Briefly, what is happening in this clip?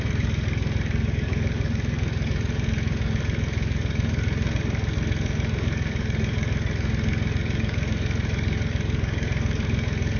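Iseki TL2500 tractor's diesel engine running at high revs.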